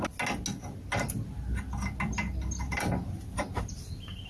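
Irregular light metallic clicks and clinks of a spanner and a loosened suspension bolt being handled, a few louder ticks among them.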